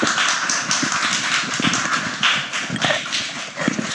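Small audience applauding, a steady patter of many hands clapping.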